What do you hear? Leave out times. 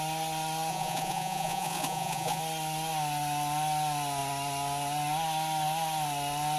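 Petrol two-stroke chainsaw running at high revs as it cuts into a dead tree trunk. Its pitch dips and recovers over and over as the chain loads up in the wood.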